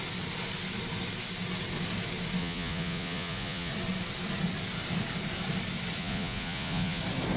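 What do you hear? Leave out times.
1920 Baldwin steam locomotive venting steam: a hiss with a few sharp knocks.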